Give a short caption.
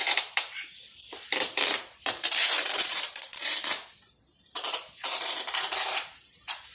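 Packing tape being pulled off its roll and pressed onto a cardboard box.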